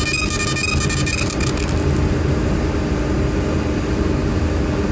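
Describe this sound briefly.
20 W fiber laser marking machine engraving a small BiTe piece.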